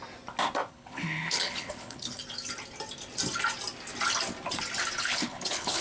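Pineapple juice poured from a carton into an empty enamel pot: a steady splashing stream starts about one and a half seconds in, after a sharp click near one second.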